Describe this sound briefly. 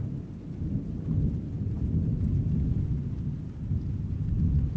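Low rolling thunder rumble that fades in and swells and ebbs.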